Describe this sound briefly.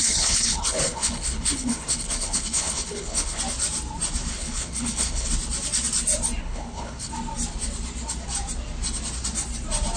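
Charcoal stick scratching across sketchbook paper in faint short strokes.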